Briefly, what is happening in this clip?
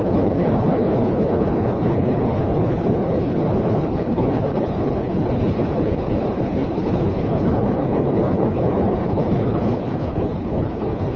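Onboard riding noise from a Suzuki GSX650F motorcycle at speed.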